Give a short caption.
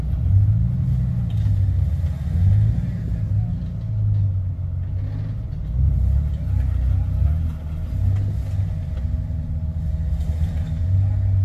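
Lifted Jeep Wrangler's engine revving up and easing off again and again as it crawls over rock ledges; the engine note rises and falls several times.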